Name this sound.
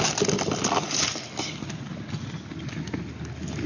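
corn stubble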